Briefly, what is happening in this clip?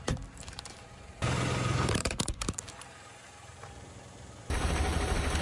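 Hard plastic snapping and cracking under a car tyre in several short bursts. In the longest stretch a pyraminx puzzle is crushed, with loud sharp cracks over a steady low rumble from the car.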